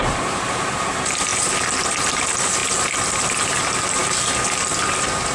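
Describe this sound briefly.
Garlic, lemongrass and chicken frying in oil in a frying pan.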